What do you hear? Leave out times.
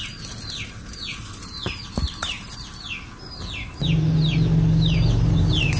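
Chickens.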